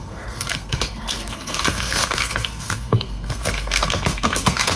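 A crumpled paper dollar bill being unfolded and smoothed between the fingers close to the microphone: a quick run of sharp crinkles and crackles that starts about half a second in and gets busier toward the end.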